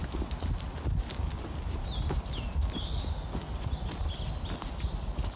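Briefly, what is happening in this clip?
Footsteps walking over soft, muddy ground: an uneven run of low thuds and small clicks, with no steady rhythm.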